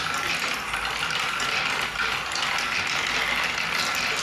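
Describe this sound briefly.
Wooden marble machine with a stair lift mechanism running: a dense, steady clatter of clicking wooden parts and balls rolling along the wooden tracks.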